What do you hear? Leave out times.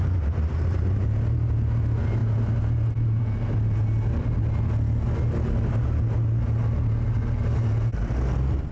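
Sportfishing boat's engine running steadily under way, a loud low rumble, with water rushing and splashing along the hull.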